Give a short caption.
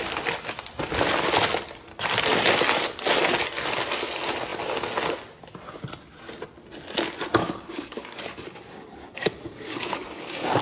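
Brown kraft packing paper crumpling and crinkling as it is handled, in irregular bursts.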